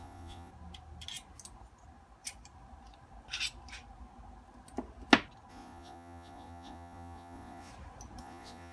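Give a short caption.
Metal camera rod-riser parts being taken apart by hand: scattered light clicks and knocks as the baseplate, riser block and rods are handled and set down.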